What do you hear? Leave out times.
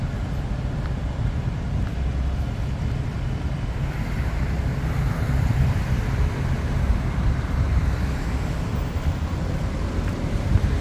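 Road traffic noise with a constant low rumble.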